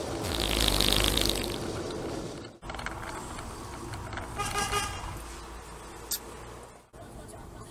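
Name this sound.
car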